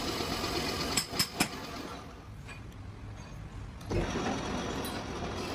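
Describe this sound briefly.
Metal lathe running, its single-point tool cutting a spinning iron bar, with a steady machine hum and cutting noise.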